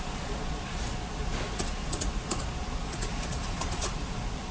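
Typing on a MacBook laptop keyboard: light, irregular key clicks in short clusters as a web address is entered.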